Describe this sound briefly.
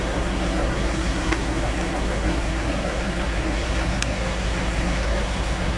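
A steady low mechanical hum with several held tones over a constant rumble, unchanging throughout.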